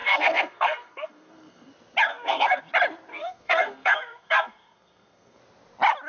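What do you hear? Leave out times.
A young Jagdterrier (German hunting terrier) barking excitedly at a squirrel held in a wire cage trap. The sharp, high barks come in four quick volleys with short pauses between them.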